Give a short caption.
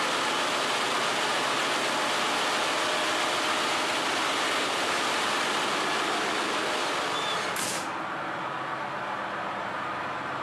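Loud, steady noise of a ship's engine-room machinery.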